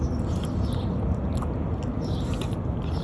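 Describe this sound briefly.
A cat chewing and eating food close to the microphone: an irregular run of small clicks and crunches.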